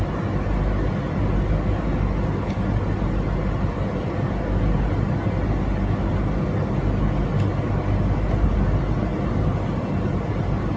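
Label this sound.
machinery noise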